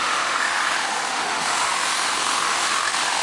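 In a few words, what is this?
lawn mower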